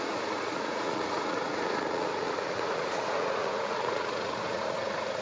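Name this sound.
helicopter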